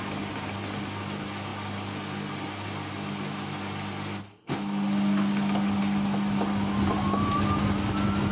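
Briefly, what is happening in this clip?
Hoover front-loading washing machine running with water and suds in the drum.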